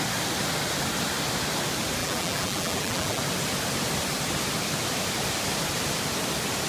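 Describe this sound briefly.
Artificial pool waterfall: several streams of water pouring from a rock wall into the pool, a steady rush of falling and splashing water.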